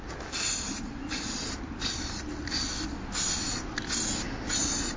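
Aerosol spray paint can spraying a steel plate in short passes: about eight half-second hisses with brief gaps between them.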